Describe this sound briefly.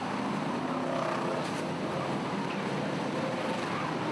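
A pack of V8 enduro stock cars racing together, their engines running in a steady, dense blend.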